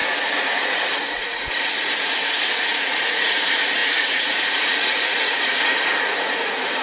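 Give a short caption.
Paper tube cutting machine running, its belt-driven circular cutter working on a large paper drum as the drum turns on steel rollers.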